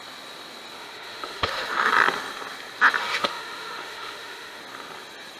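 Water splashing close by as a hand reaches into the shallow river to take a hooked fish. There is a sharp knock just before one and a half seconds in and another about three seconds in, all over the steady rush of flowing river water.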